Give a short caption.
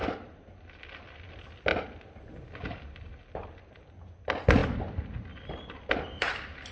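Neighbourhood fireworks going off.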